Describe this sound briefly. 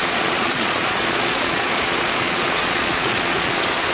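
Water running steadily in indoor fish-hatchery tanks.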